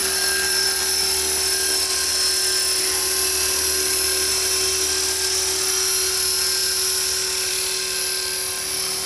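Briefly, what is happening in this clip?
Radio-controlled model helicopter in flight, its motor and rotor giving a steady, high-pitched whine over a lower hum.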